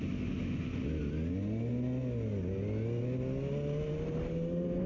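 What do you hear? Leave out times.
Sport motorcycle engine.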